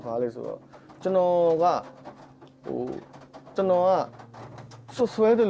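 A man speaking Burmese in short phrases with pauses between them, over a steady low hum.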